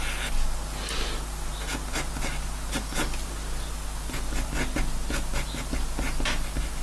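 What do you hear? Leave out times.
Pencil scratching on paper in short, quick sketching strokes as an animal outline is drawn.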